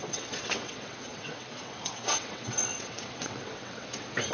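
Car keys jingling with scattered small clicks and ticks, then a single loud thump near the end.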